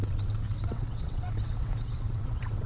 문산 철새 Migratory geese feeding
문산_철새_Migratory geese feeding...a large group of these voxish wild migratory geese were feeding liberally among wintry rice fields...they appeared to vocalize while eating with low chesty, throaty sounds...and to socialize using also mighty nasal honks and squawks...increasing human use of this area, such as construction of new houses and businesses in this valley, is apparent...human/wild-life convergence seems evident in this recording...
경기도, 대한민국, 11 February 2021, 14:00